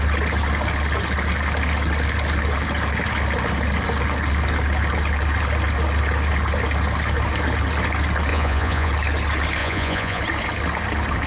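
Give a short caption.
Steady trickle of water running into a garden pond, over a constant low rumble.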